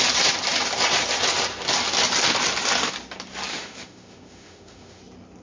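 Vanilla wafers being crunched and crushed by hand, a dense crinkling crackle that lasts about three and a half seconds, loudest just before it fades away.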